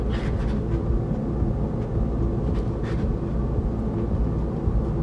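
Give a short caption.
A steady background hum with a few constant pitched tones in it, and now and then faint paper rustles and clicks as a large vinyl-album booklet is held and its pages turned.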